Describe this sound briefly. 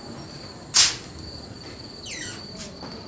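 Crickets chirping steadily in the background, with three short hissing noises.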